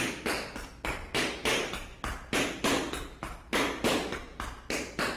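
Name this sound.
tap shoes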